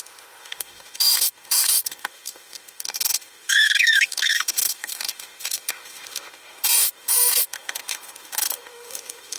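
Short, irregular bursts of workshop handling noise as a bilge pump and float switch are marked out, set down and fixed to a plywood base, with a brief squeak about three and a half seconds in.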